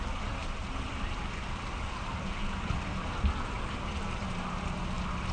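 Steady outdoor background noise with a low rumble, broken by a couple of dull low thumps.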